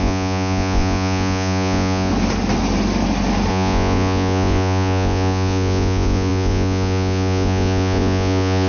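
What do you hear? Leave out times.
Tractor-driven multicrop paddy thresher running steadily while threshing rice, a continuous low machine hum.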